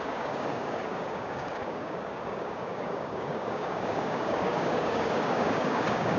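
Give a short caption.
Sea surf washing against a rocky shore.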